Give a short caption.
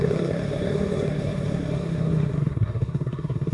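Enduro dirt bike engine held at steady revs.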